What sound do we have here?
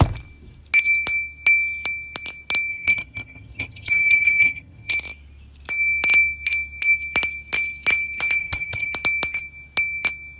bell ringing
I'm shaking a small hand bell to no rhythm in particular
bell, chime, ring, ringing